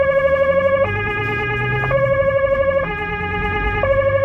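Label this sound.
siren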